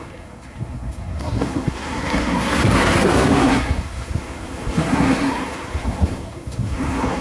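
Small sea waves washing up onto a sandy shore, one wash swelling louder about three seconds in and then fading, with wind buffeting the microphone.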